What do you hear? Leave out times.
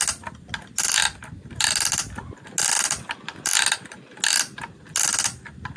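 Plastic winch of a toy crawler crane ratcheting as it is hand-cranked to wind in the hook line and lift a small toy tractor.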